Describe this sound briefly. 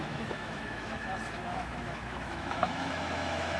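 Diesel engine of a wheel loader running at work clearing rubble.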